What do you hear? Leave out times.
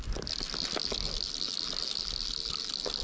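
Water trickling and lapping, with a steady high hiss.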